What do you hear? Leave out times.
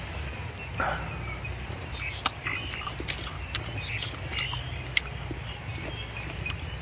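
Steamed snail shells clicking and ticking as they are handled and picked at.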